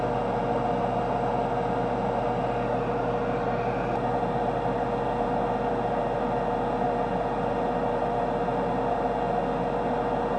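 Steady whirring hiss with a constant mid-pitched hum through it, as from a small fan running.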